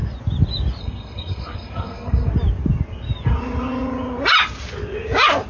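Jack Russell–Chihuahua puppy whining, the whine sweeping sharply up into a loud high yelp, twice, a second apart, a little past the middle.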